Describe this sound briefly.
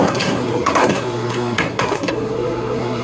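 Scattered metallic clinks and scrapes of a screwdriver and locking pliers working a toilet tank-to-bowl bolt.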